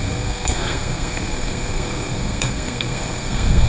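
A few sharp, isolated clicks, spaced a second or more apart, the last a quick pair, over a faint steady hum.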